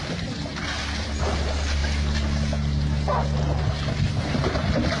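Water splashing and sloshing in a plastic tub as baby elephants wallow in it, over a steady low hum. A few short sounds that could be voices or calls come near the end.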